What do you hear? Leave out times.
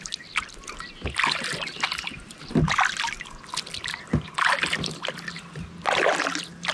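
Kayak paddle strokes.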